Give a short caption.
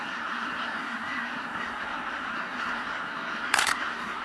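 A huge flock of greater white-fronted geese calling without a break as they fly in to roost, a dense chorus of overlapping honks.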